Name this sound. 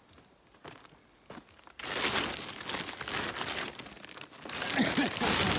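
plastic bag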